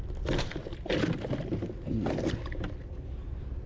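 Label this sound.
wooden boat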